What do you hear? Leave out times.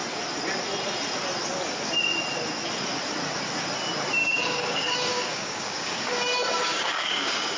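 Steady high-pitched drone of forest insects.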